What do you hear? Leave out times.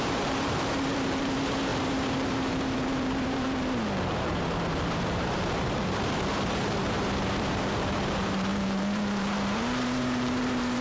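Onboard sound of the electric-converted Kangke Cap 232's NTM 5060 380kv brushless motor and 15x6 propeller: a steady drone under heavy wind rush on the cowl-mounted camera's microphone.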